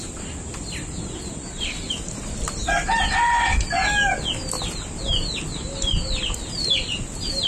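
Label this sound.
rooster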